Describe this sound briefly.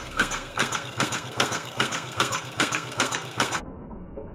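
Heavy-duty industrial leather sewing machine stitching thick leather.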